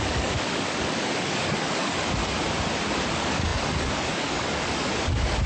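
Steady outdoor hiss with wind buffeting the microphone in low rumbling gusts, once shortly after the start and several times near the end.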